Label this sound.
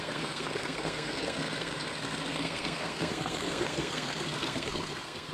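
stream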